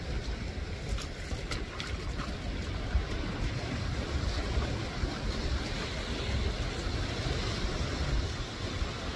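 Small sea waves washing over a rocky shore at low tide, with wind buffeting the microphone.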